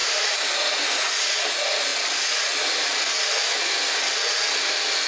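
Cordless grinder with a carbide burr running at steady speed while grinding material out of the inside of an engine mount: a constant high whine over an even grinding noise.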